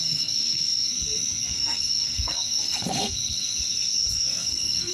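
Crickets chirping in a steady, high-pitched chorus, with a single sharp knock about three seconds in.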